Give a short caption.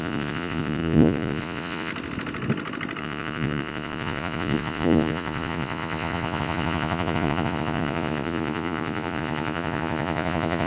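Two-wheel walking tractor's single-cylinder diesel engine running steadily under load as it hauls a trailer of rice sacks through a muddy paddy.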